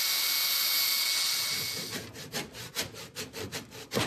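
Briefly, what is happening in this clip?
A sanding drum in a power drill grinding rust off a steel ripping tine.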